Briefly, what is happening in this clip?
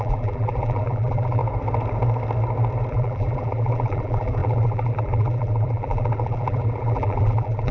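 Steady rumble and hiss of a bicycle rolling over wet pavement, with wind and road vibration, heard through a handlebar-mounted action camera.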